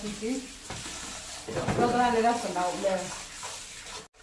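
Kitchen tap running into a stainless-steel sink while hands rub and rinse food in a bowl under the stream, with a voice talking over it at the start and again in the middle.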